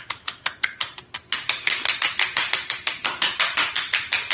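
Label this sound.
face slapping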